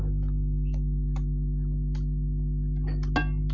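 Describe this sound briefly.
Eating-table sounds: a small white soup bowl clinks as it is handled.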